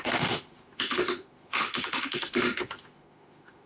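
Typing on a computer keyboard: quick runs of key clicks in several short bursts.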